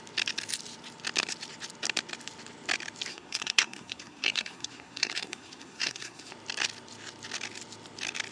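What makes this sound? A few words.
birch bark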